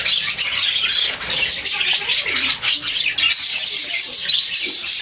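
A flock of budgerigars chattering with dense, overlapping high chirps.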